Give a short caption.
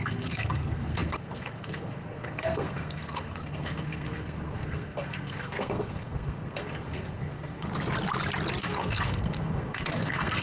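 Water trickling and splashing as clams are rinsed by hand in an aluminium basin.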